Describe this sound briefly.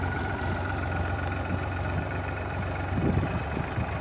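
Tractor diesel engine running steadily while pulling a reversible mouldboard plough through the soil.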